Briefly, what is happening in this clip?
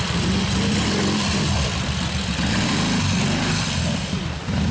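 Triumph pre-unit parallel-twin trials motorcycle engine pulling at low revs, the note rising and falling as the rider works the throttle up a rocky stream, over the rush and splash of the water.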